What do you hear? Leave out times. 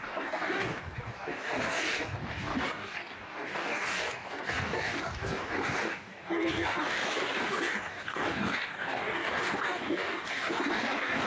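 Water of a shallow stream rushing and splashing, a steady noisy wash broken by many short irregular splashes.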